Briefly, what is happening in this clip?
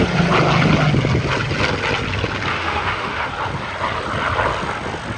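Piston-engined propeller aircraft flying past.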